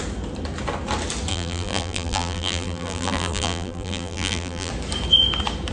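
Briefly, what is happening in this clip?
Small plastic glitter packet crinkling and rustling in a child's hands as she works to open it: a run of irregular soft crackles.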